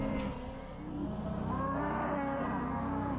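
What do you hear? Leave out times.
Calves bawling during branding, many overlapping calls rising and falling over and over, with a steady low hum underneath.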